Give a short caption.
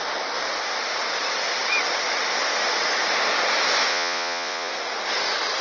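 Surf breaking on the beach.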